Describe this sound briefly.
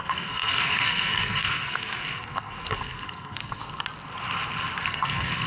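Skis running over snow with wind on a helmet-mounted camera, mixed with small clicks and rattles.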